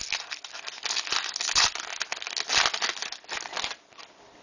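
Foil trading-card pack wrapper crinkling and tearing as it is opened, in a run of crackly bursts that stop about four seconds in.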